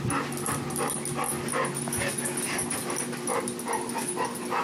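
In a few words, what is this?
dog panting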